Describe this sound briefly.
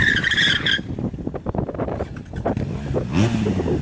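BMW R1200 GS Adventure's boxer-twin engine revving as the motorcycle is ridden, its pitch rising and falling with the throttle.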